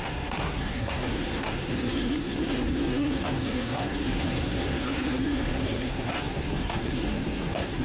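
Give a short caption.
Ship's machinery running: a loud, steady hiss and rumble studded with irregular sharp ticks and knocks.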